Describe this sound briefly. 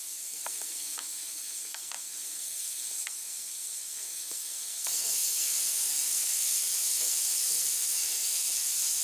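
Aluminium stovetop moka pot brewing on an electric hob: a steady hiss of steam with scattered pops and crackles as coffee is forced up the spout.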